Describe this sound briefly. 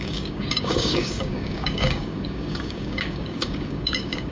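Close-miked sounds of eating raw lobster: many small wet clicks and crackles as the shell and flesh are pulled apart by gloved hands.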